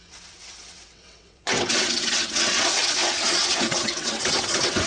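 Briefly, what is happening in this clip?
Scattered knocks and clatter at a kitchen sink.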